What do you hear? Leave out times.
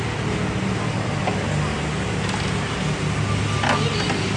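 Screwdriver prying at the seam of a CRT TV's plastic back cover.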